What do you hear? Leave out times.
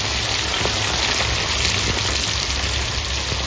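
Pieces of skinned tilapia deep-frying in hot oil in a wok: a steady sizzle with fine crackling pops.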